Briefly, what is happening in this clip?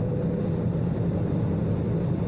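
Steady cabin noise inside an Airbus A320 airliner descending on approach: engine hum and airflow rushing past the fuselage, with a constant low drone.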